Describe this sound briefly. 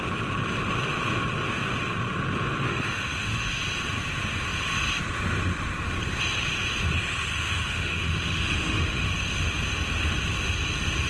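Suzuki Bandit 1250S motorcycle running at road speed, its engine drone buried under steady wind rush over the microphone.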